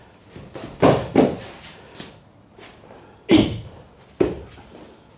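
Several sudden thuds and slaps on tatami mats as one partner is thrown down in a stick technique. The two loudest come about a second in and about three and a half seconds in.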